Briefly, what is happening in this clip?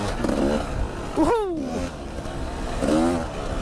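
Enduro dirt bike engine heard from on board the bike, revving up and easing off over and over, its pitch climbing and falling with the throttle.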